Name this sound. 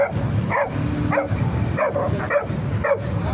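dog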